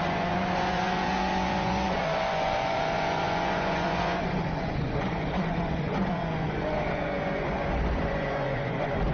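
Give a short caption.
Aston Martin 6.0-litre V12 of a Lola-Aston Martin B09/60 Le Mans prototype, heard from inside the cockpit at racing speed. The engine note climbs through the gears, its pitch rising in each gear and dropping back at each upshift.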